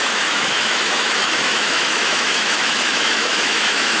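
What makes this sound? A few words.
running water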